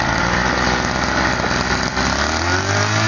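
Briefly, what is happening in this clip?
Mitsubishi TL261 brush cutter's small two-stroke engine idling quietly with a few clicks.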